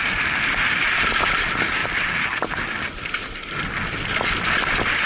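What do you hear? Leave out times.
Mountain bike rolling downhill over loose dirt and rocks: a steady rush of tyre and wind noise, broken by scattered short rattles and clicks as stones and the bike's parts knock.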